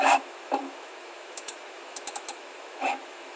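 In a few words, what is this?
mouse and keyboard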